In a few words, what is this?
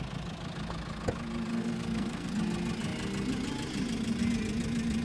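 truck engine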